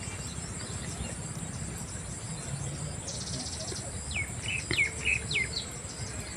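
Rural outdoor ambience: a steady high insect drone under a low rumble, with a bird giving a short buzzy trill and then four quick hooked chirps in the second half.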